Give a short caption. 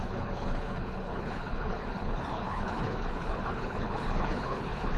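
Running noise inside a Tokyo city bus under way.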